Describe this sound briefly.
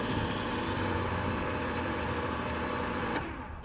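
Drilling machine running steadily as its twist drill bores a tap hole for a 1/4-20 thread in an aluminium plate.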